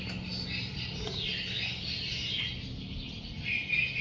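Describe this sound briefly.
Birds chirping and insects trilling.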